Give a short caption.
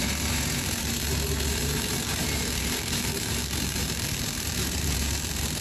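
Robotic wire-fed arc welding.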